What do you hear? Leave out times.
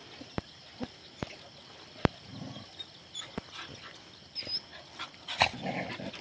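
Several dogs playing and chasing.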